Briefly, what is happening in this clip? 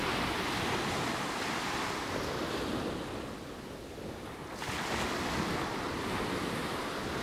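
Small ocean waves breaking and washing up the sand.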